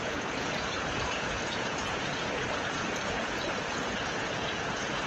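Steady rain falling onto puddles and waterlogged ground, an even hiss of many small drops.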